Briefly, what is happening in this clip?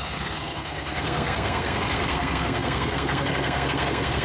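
Stationary diesel engine running steadily, powering a band sawmill, with a high hiss that cuts in and out several times.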